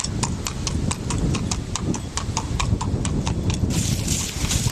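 A ridden palomino horse's hooves striking a paved lane in a quick, even rhythm of about six hoofbeats a second, over a low rumble. The hoofbeats fade out near the end as a brief hiss comes up.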